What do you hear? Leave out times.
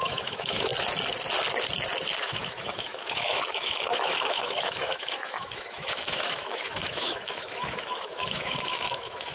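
Bicycle tyres crunching and crackling over a loose gravel track.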